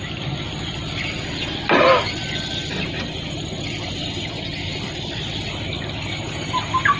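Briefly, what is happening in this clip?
Two sharp knocks of fishing tackle being handled against the boat.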